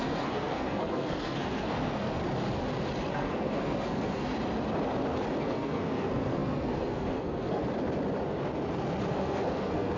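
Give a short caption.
Freight train crossing a steel-girder railway bridge directly overhead, heard from underneath: a loud, continuous rumble and clatter of wheels on the rails and ties above.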